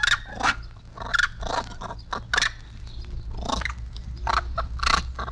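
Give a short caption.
A recording of a monkey calling in quick shrill cries, some sliding up and down in pitch.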